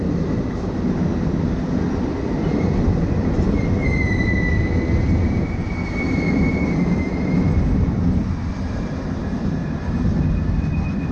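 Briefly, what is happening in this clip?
Regional passenger train's coaches rolling past along a station platform: a steady low rumble of wheels on rail.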